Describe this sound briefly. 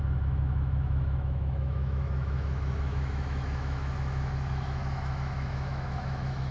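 Heavy-duty pickup truck's engine running steadily with a deep, even hum while it pulls a flatbed trailer loaded with a shipping container, slowly getting quieter.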